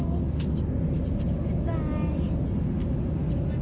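Steady airliner cabin noise, a constant low drone from the aircraft.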